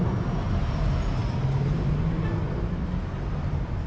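A large coach bus going by close at hand, its engine a steady low drone over city street traffic.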